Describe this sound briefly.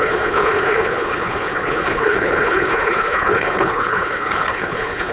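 Garden-scale model train running along its track, a steady rolling and drive noise with a few sharp clicks along the way.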